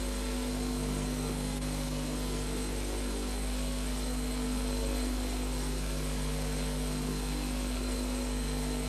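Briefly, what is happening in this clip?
Steady electrical hum with hiss on the recording.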